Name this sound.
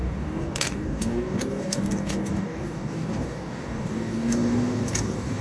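paintball marker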